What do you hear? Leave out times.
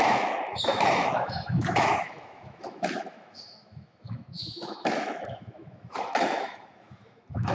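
Spectators chatting among themselves, several voices overlapping, with a few short sharp knocks now and then.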